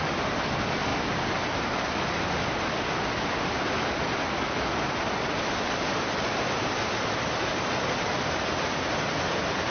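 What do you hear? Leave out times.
Hinterrhein river rushing over rocks and boulders in a gorge: a steady, even rush of water.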